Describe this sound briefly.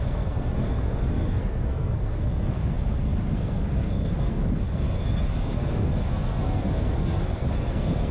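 A car driving along a road: steady low rumble of road and engine noise.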